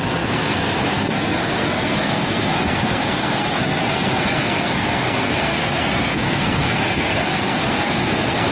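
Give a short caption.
A large waterfall in full flow, a steady, unbroken rush of heavy water plunging over a rock ledge into the gorge.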